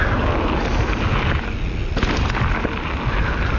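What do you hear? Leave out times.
Mountain bike riding fast down a dirt trail: a steady low rumble of wind buffeting the camera microphone, with tyres rolling on dirt and frequent sharp knocks and rattles as the bike hits bumps.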